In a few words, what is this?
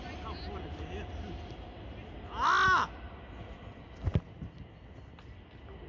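football kick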